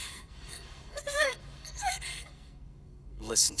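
A young girl crying: gasping sobs with two short wavering whimpers, about a second and two seconds in, over a low steady hum. A man's voice starts near the end.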